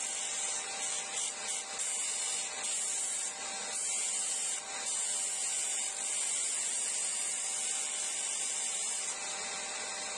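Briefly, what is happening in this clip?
Parkside PBTS 370 B2 bench belt and disc sander, with a 370 W induction motor, running while a wood block is pushed hard against its sanding disc. The motor keeps turning without stalling under the heavy pressure. A high sanding hiss over the steady motor sound swells and eases several times as the pressure changes.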